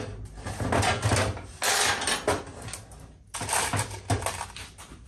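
Loose steel bolts and nuts clinking and rattling in a metal parts tray as hands sort through them, with several louder clanks (right at the start, about two seconds in, and around four seconds) and small clicks between.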